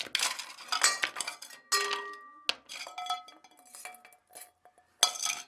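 Rough stone pieces being handled and set down, knocking and clinking against each other in a series of sharp hits, some with a brief ringing tone.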